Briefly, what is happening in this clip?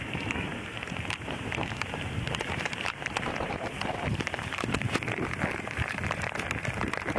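Loud rain pelting a surface close to the microphone, a dense, steady patter of drop hits during a thunderstorm downpour.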